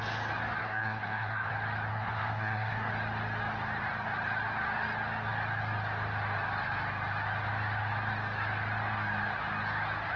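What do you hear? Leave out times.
A huge flock of migrating geese flying overhead, thousands of birds honking at once in a dense, continuous chorus.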